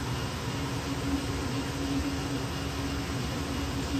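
Steady low mechanical hum of room machinery with one constant tone running through it.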